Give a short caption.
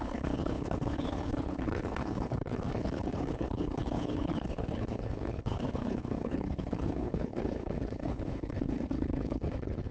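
Honda XR650L's single-cylinder engine running while the motorcycle is ridden in traffic, with a loud steady drone that breaks off and returns several times.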